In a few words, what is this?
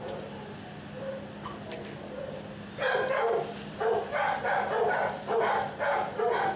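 dog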